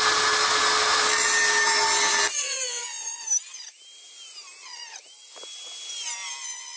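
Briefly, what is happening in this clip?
Angle grinder cutting through an exhaust muffler tip.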